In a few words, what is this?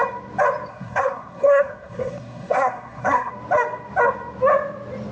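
dog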